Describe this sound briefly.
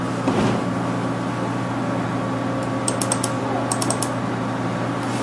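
Short runs of quick clicks from a computer being operated by hand, a few clicks at a time.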